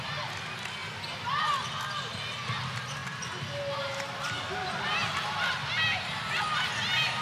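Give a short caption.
Basketball arena ambience: a steady crowd murmur with scattered voices calling out, and a basketball being dribbled on the hardwood court.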